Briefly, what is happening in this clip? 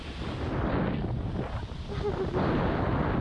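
Wind buffeting the microphone during a downhill ski run, over the hiss and scrape of Armada Declivity 92 Ti skis carving on snow, swelling and fading with the turns.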